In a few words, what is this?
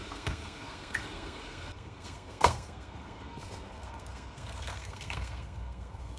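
pouring water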